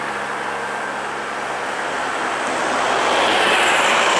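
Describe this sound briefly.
Heavy diesel trucks and other road traffic on a steep uphill grade.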